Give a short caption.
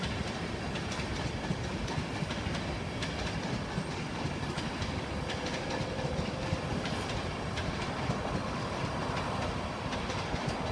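An InterCity 225 train of Mark 4 coaches rolling past into the station, its wheels clicking steadily over rail joints and points with a continuous rumble.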